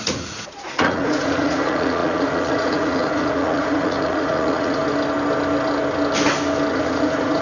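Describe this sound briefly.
Electric rice-flour mill running, grinding soaked rice into flour.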